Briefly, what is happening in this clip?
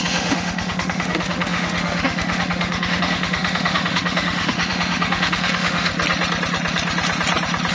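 Single-cylinder diesel engine of a two-wheel hand tractor running steadily with a fast, even chug as the machine pushes its cage wheels through a flooded rice paddy.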